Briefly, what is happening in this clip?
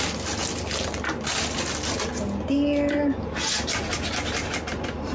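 Clear plastic wrapping crinkling and rustling while a hand pump for vacuum storage bags is unwrapped, with irregular clicks and rubs.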